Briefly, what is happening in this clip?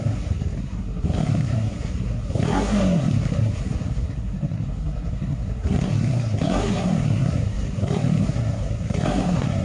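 Motorcycle engine started with its exhaust baffle removed.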